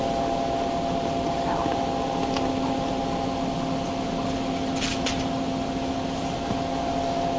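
Steady low electrical hum with hiss, with a faint click about two and a half seconds in and two more close together a little past halfway.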